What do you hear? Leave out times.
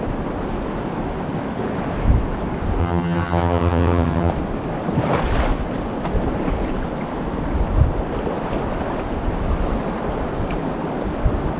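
Steady rush of a fast-flowing river.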